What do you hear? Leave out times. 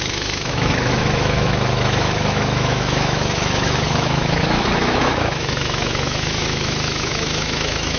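Small outboard engine on a wooden river boat running steadily under way, a low rattling drone over the rush and hiss of water from the wake; the mix of engine and water changes abruptly several times.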